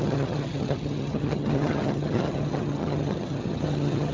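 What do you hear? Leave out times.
Steady low rumble of a vehicle driving along a road: engine and road noise mixed with wind on the microphone.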